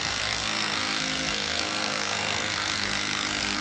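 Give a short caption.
Impact wrench hammering continuously on a stabilizer-bar mounting bolt.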